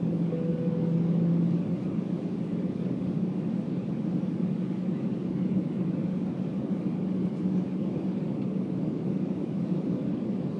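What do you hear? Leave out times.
Airbus A319 cabin noise heard by the wing: the CFM56 jet engines and rushing air make a steady drone with a low hum, on the descent to landing.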